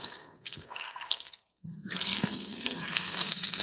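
Bell peppers and tomato wedges sizzling in oil in a hot cast-iron skillet, a steady hiss with crackling as the tomatoes go in. The sizzle breaks off briefly about one and a half seconds in, then carries on.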